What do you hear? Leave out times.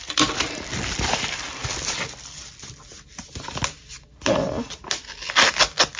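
Bubble-wrap mailers and paper envelopes being handled and torn open by hand: a dense stretch of crinkling and tearing.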